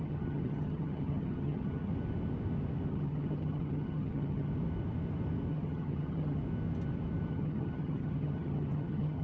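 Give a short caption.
A Boeing 737-800's CFM56 jet engines running steadily, heard inside the cabin as a constant deep rumble with a faint steady whine above it.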